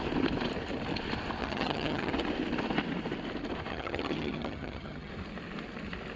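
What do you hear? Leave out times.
Mountain bike riding fast down a steep, loose, rocky dirt trail: continuous tyre noise on dirt and rock, with the bike rattling and knocking over the rough ground.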